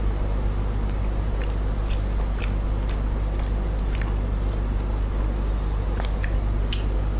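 Soft chewing and mouth clicks close to the microphone, scattered a few at a time over a steady low hum.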